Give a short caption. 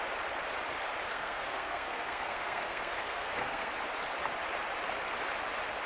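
River water rushing steadily over a shallow, rocky riffle, a constant even hiss.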